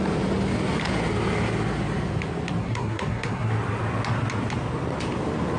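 Small sharp clicks and taps of plastic and metal parts as a rotary hammer drill's motor housing is handled and fitted back together, a dozen or so bunched in the middle, over a steady low background rumble.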